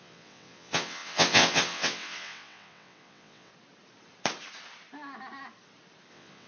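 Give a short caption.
Firecrackers going off: a quick string of about five sharp bangs.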